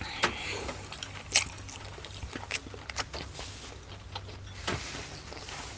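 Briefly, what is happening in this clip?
Close-miked eating sounds: chewing of steamed siomai dumplings, with irregular wet mouth clicks and smacks over a faint steady low hum.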